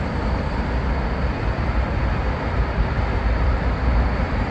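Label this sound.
outdoor ambience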